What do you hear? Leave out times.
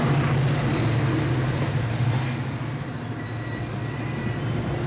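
Diesel-hauled commuter train of bi-level passenger coaches rolling past close by, a steady rumble with the wheels squealing in thin, high, sustained tones.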